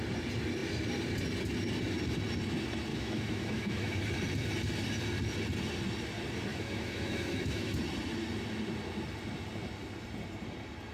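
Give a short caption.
A passenger train hauled by an E.464 electric locomotive running past on the rails: a steady rumble of wheels with scattered sharp clicks over the rail joints.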